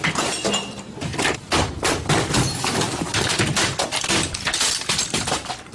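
Office equipment being knocked over and smashed: a rapid, irregular run of crashes, bangs and thuds that dies away near the end.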